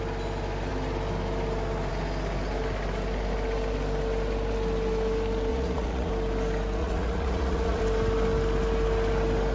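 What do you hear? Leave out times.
Compact tractor engine running at a steady low speed as the tractor drives slowly, with a steady high whine over the engine hum.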